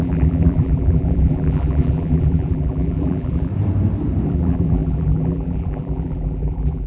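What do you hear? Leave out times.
Shin-Keisei Line electric train running along the track, heard from inside the driver's cab as a steady low rumble.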